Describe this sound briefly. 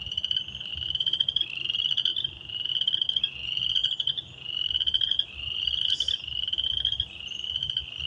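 Spring peepers calling in chorus: short, high, upslurred peeps.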